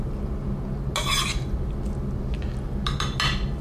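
A small metal spoon scraping and clinking against a stainless steel frying pan and a ceramic plate as sautéed mushrooms are spooned out: one scrape about half a second in, then a quick run of sharp clinks near the end.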